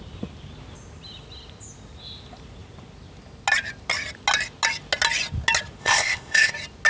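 Sharp clinks, about two to three a second, starting about three and a half seconds in, as salt is shaken out of a ceramic salt box onto sour cream in an enamel cauldron.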